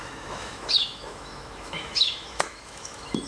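A wedge chipping a golf ball: one sharp click of clubface on ball about two and a half seconds in. A bird chirps twice before the strike.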